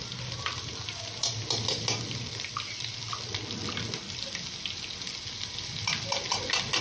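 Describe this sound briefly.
Ginger-garlic paste sizzling in hot oil in a large aluminium pot, a steady hiss.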